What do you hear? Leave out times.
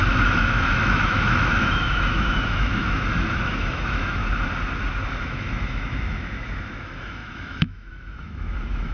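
Motorcycle riding along a street.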